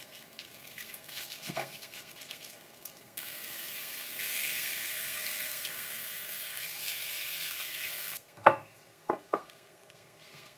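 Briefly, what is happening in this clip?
Water from a kitchen tap running over hands as scallop meat is rubbed clean in a nylon mesh scrubber, with scratchy rubbing and splashing.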